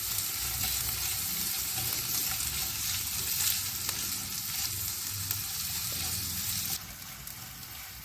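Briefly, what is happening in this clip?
Sliced red onions sizzling in hot oil and ghee in a non-stick frying pan, stirred and scraped with a silicone spatula. The sizzle is steady.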